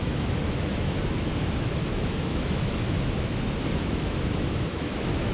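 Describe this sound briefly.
Steady rushing of water pouring over a dam spillway close by, with wind buffeting the microphone.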